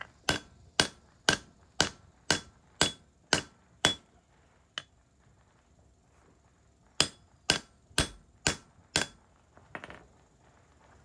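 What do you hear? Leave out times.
Hammer striking a sterndrive drive shaft's universal joint as it is reassembled.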